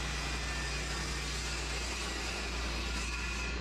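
A machine running steadily: an even rushing noise over a low hum, like an air-moving motor, with the hiss easing slightly near the end.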